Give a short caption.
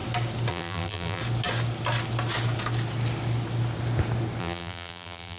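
Boiling water bubbling as dry roasted angel-hair pasta is pushed into it with metal tongs, with scattered sharp clicks of the tongs against the pan and the stiff strands.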